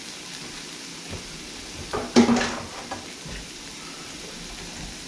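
Diced onion, red pepper, celery and garlic sautéing in a nonstick wok: a steady soft sizzle, with one brief louder knock about two seconds in.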